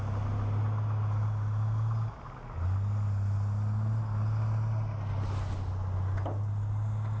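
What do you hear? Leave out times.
Dump truck diesel engine running steadily while its hydraulic hoist tips the bed, with a whine that rises, holds.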